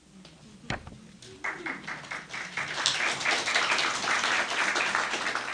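Audience applauding, starting just under two seconds in and swelling about a second later, after a single knock about a second in.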